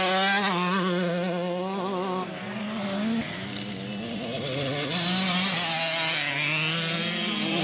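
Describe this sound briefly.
Motocross bike engines, among them a KTM 125cc two-stroke, revving hard as the bikes ride the dirt track, the pitch rising and falling again and again with gear changes and throttle.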